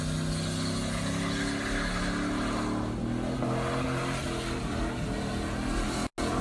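Car engine revving hard at high rpm during a burnout, with a hiss of spinning tyres. The sound drops out for an instant near the end.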